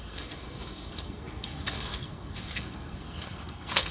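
Outdoor background noise: a low steady rumble, with a few faint clicks and rustles.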